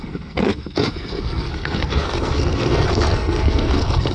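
Handling noise on a kayak: two sharp knocks within the first second, then a steady rustle with many small clicks as the camera and a plastic box of live shore crabs are moved about.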